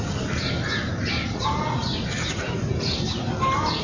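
Birds chirping and calling: short high falling chirps about twice a second, with a lower note every couple of seconds, over a steady low background noise.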